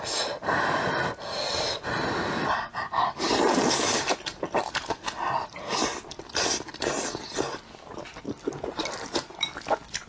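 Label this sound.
slurping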